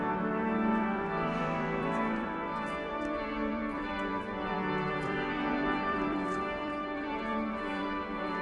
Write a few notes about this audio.
Pruebas de sonido del órgano del Monasterio de Leyre. Grabación binaural